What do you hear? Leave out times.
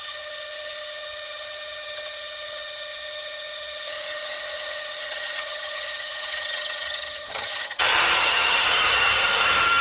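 Drill press boring a 5/8-inch hole through 3/8-inch steel plate.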